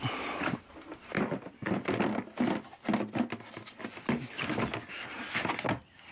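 Hard plastic feeder parts and a bucket being handled: a run of irregular knocks and thuds with brief rubbing in between, as the cut pieces are cleaned of plastic crumbs.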